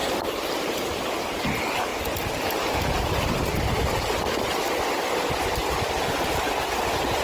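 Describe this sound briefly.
Shallow river rushing steadily over a rocky bed.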